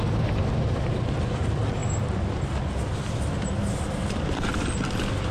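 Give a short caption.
Outdoor street noise: a steady low rumble of road traffic.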